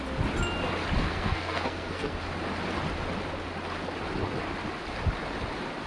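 Choppy sea waves washing and splashing against shore rocks, with wind on the microphone adding a steady low rumble that fades out about four seconds in.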